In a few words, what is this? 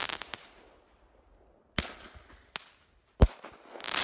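firework cake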